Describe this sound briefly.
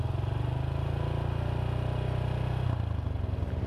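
Honda Astrea Grand's single-cylinder four-stroke engine running at a high idle, held steady, through a gutted Honda Revo Absolute muffler, giving a bassy, mellow exhaust note. The idle is set high on purpose because the engine is hard to start cold.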